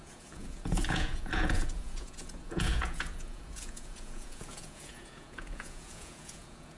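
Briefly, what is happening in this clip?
Steel gears of a Farmall MD differential clinking and knocking against each other and the differential case as the spider and pinion gears are pulled apart, greased and refitted by hand.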